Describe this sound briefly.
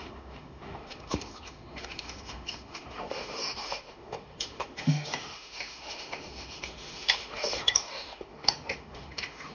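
Close-up eating sounds: a person chewing and biting mouthfuls of fried rice and braised meat, with frequent short clicks of wooden chopsticks against a ceramic bowl.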